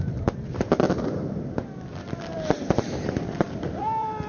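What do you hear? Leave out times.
Fireworks and firecrackers going off in quick, irregular succession, many sharp bangs and cracks.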